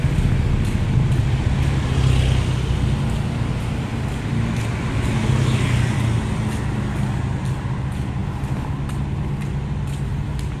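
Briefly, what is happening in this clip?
Street traffic: cars and motor scooters passing on the road.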